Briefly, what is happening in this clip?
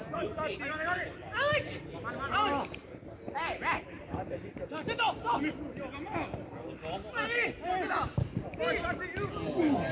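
Players on a football pitch shouting and calling to each other, the words unclear.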